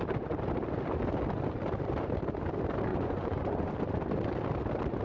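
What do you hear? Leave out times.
Steady wind rushing over the microphone on the open deck of a passenger ferry under way, mixed with the ferry's even running noise.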